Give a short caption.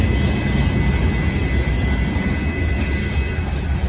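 Freight train of loaded gravel hopper cars rolling past a grade crossing: a steady low rumble with wheel clatter, along with steady high ringing tones.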